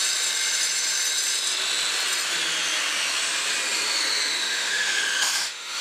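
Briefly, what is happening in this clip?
Skil circular saw with a diamond turbo-rim blade cutting a 45-degree bevel through a granite countertop slab: a steady, high-pitched whine with the rasp of the blade in the stone.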